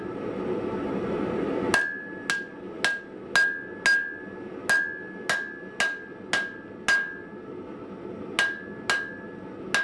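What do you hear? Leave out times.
Hand hammer striking red-hot coil-spring steel on an anvil to straighten it.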